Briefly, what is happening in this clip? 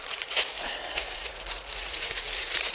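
Plastic packaging and card sleeves crinkling as trading cards are handled: a quiet, continuous run of small crackles and rustles.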